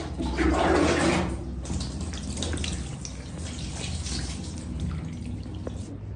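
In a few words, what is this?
pouring water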